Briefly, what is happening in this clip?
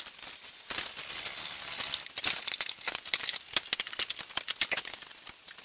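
Irregular metallic clinks, scrapes and squeaks of hand tools and rubber as a truck tire is broken down off its aluminum rim.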